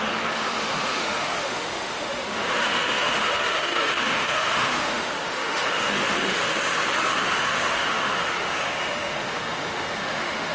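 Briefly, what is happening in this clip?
Town street traffic: vehicle engines running and tyres on the road.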